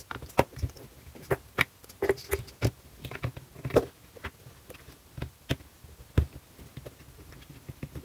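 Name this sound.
plastic handling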